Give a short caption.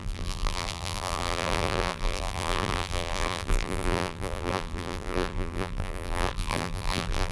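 Repeated bites into chunks of soft frost ice, crunching and crackling as the frost crumbles in the mouth.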